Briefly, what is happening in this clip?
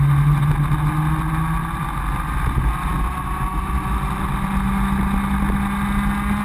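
Comer cadet kart's two-stroke engine at racing speed, heard on board. It revs up along the straights and drops in pitch several times as the kart slows for corners.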